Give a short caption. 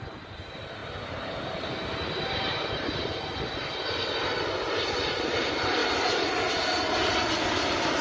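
Boeing 747-8 freighter's four GEnx-2B turbofan engines on final approach with gear down, a jet rumble that grows steadily louder as the aircraft nears.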